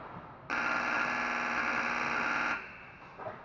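Ice rink scoreboard horn sounding one buzzing blast of about two seconds, starting near half a second in and cutting off sharply: the signal for the end of a period, here the second.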